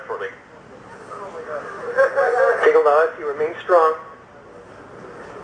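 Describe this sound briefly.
Spoken callouts on the mission-control voice loop, heard through a narrow, telephone-like channel in short phrases with pauses.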